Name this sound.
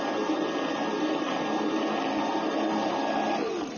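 e-bike motor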